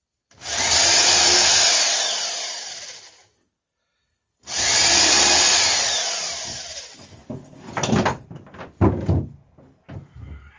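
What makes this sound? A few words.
electric drill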